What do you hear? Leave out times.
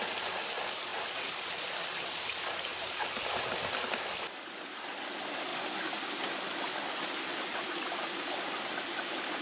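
Steady rushing of a forest stream, a continuous hiss of running water. Its level drops suddenly and swells back a few times.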